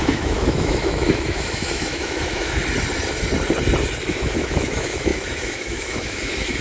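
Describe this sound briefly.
Passenger train running past over the level crossing: a steady low rumble of wheels on the rails, with a rapid run of short knocks from the wheels over the track.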